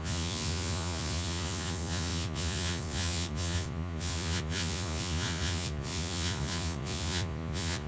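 Small hand-held spray gun hissing as it sprays water-based paint onto a model box car, the hiss cutting out briefly several times as the trigger is let off. A steady low hum runs underneath.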